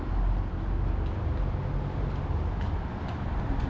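Road traffic on a busy city street: a steady rumble of passing cars' engines and tyres.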